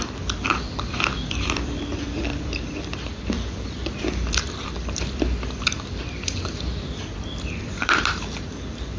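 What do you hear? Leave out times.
Dry Balak-brand slate pencils, not dipped in water, being bitten and chewed: sharp snapping bites and short crunches.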